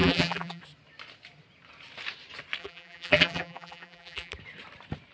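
Live spotted snakeheads landing in a shallow plastic basin of water, each with a sudden slap and splash, just after the start and again about three seconds in. Small knocks and splashes follow as the fish flop against the basin.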